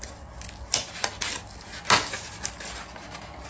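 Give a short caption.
Brown kraft-paper box being handled and opened by hand: rustling and crinkling of paper and cardboard, with a few sharp knocks.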